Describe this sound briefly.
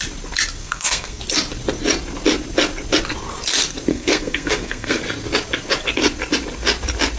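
A person chewing fried pork.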